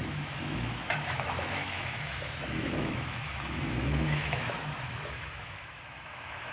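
Metal spatula stirring chopped young jackfruit in a wok, the vegetables shifting and scraping against the pan, over a steady frying hiss with uneven low rumbles.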